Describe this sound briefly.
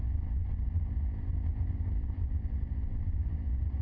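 Motorcycle engine running at road speed under heavy wind rumble on the bike-mounted microphone.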